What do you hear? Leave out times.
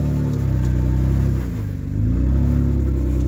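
Off-road Jeep engine working on a steep trail climb, revving up and down unevenly under load.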